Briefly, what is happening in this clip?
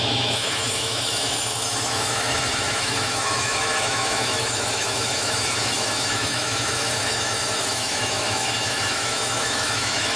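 Table saw ripping a long wooden board lengthwise to width.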